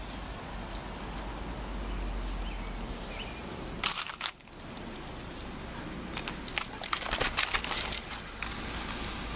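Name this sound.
dog collar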